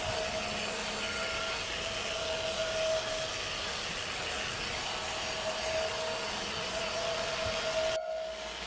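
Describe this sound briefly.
Electric random-orbital tool running steadily, its pad rubbing across the face of an aluminum alloy wheel, with a faint wavering whine.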